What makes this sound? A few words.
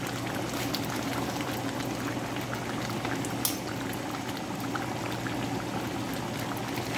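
simmering curry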